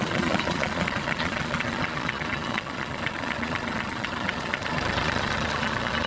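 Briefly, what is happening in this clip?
Vintage red International Harvester (McCormick) tractor engine running steadily while the tractor pulls a mid-mounted implement through the soil.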